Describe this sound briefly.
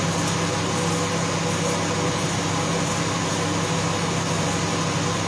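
Microwave oven running with a steady low hum while it precooks asparagus.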